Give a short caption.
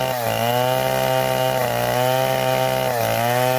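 Chainsaw running at high revs.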